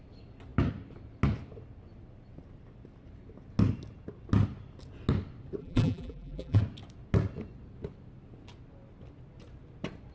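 Basketball bouncing on a paved driveway as it is dribbled: two bounces about half a second in, then a run of about seven sharp bounces, roughly three every two seconds, then a couple of fainter ones near the end.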